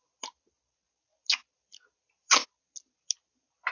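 Close-up mouth sounds of someone eating barbecued pork ribs: about eight irregular, sharp clicks and smacks of chewing and biting, a few of them drawn out.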